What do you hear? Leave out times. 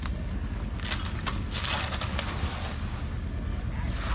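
Small river boat underway: a steady low rumble.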